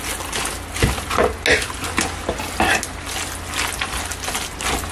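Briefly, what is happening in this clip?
A utensil stirring seasoned potatoes, broccoli and pepper in a pan, with irregular scrapes and knocks against the pan.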